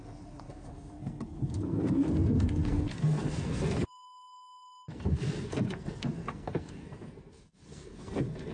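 Wind and heavy rain beating on a truck during a tornado. About three and a half seconds in, a steady high beep about a second long replaces all other sound: a censor bleep edited in over the audio.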